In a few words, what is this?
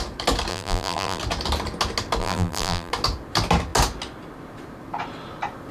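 keyboard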